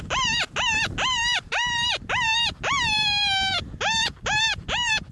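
Predator call for coyotes sounding a wailing distress cry, repeated quickly at about two and a half cries a second. Each cry sweeps up and then sags in pitch, and one longer drawn-out cry comes about halfway through.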